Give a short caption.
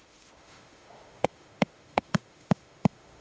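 A wooden stick stake being pounded into hard earth.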